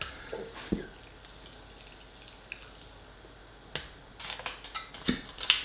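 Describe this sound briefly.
Metal spoon stirring rice noodles in a paper noodle pot of hot water.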